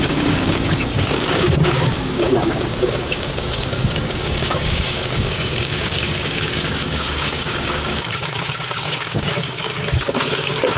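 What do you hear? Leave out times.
Kitchen tap running in a thin stream into a plastic basin of water, trickling and splashing.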